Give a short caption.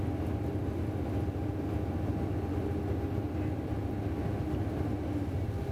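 Steady low drone of a vehicle cruising at highway speed, heard from inside the cabin.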